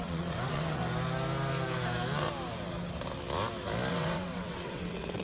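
Chainsaw engine running, its pitch rising and falling again and again as the throttle is worked while it cuts up the branches of a fallen tree.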